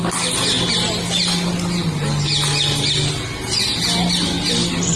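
Birds chirping in quick, short, falling notes that come in runs, over a low steady hum.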